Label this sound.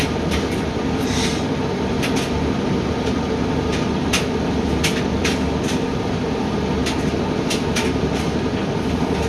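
washer-dryer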